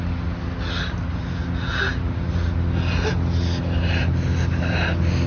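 A person breathing heavily, a hard breath about once a second, over a steady low hum.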